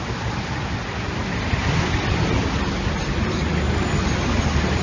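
Roadside traffic noise: a steady rush of passing vehicles, with a low engine rumble growing louder near the end.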